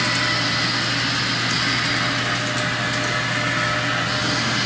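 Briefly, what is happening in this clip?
Model trains running on a layout: a steady whir of small locomotive motors and wheels on the track.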